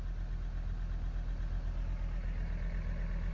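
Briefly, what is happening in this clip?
1980 Mercedes 300SD's five-cylinder turbo diesel idling.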